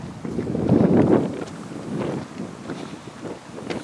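Wind buffeting the microphone in uneven gusts, loudest about a second in.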